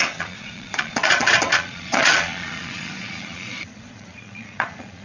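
Green plastic measuring cup knocking and scraping against a steel mixer jar while gram flour is scooped, pressed down and tipped in. A scatter of light clicks, a cluster about a second in, the loudest knock just past two seconds, and one more knock later on.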